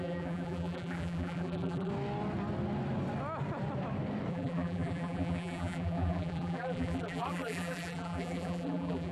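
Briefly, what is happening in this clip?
A pack of enduro stock cars racing, many engines running hard at once. Their pitches rise and fall as the cars lap and pass, making a steady, dense wash of engine noise.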